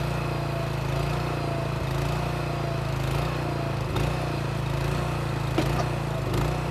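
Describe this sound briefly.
9.5-horsepower gasoline engine of a portable mini backhoe running steadily and driving its hydraulic pump while digging, its pitch wavering slightly under load. Many short clicks and knocks sound throughout.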